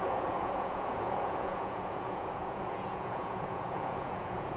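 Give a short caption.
JR East 205 series electric commuter train running, heard from inside the passenger car.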